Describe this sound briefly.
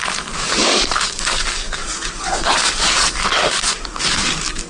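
Irregular crunching and crinkling, a quick run of short crackly strokes.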